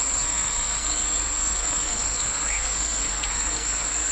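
Steady high-pitched insect trill, such as a cricket's or cicada's, running on without a break, with a few faint short chirps from a bird.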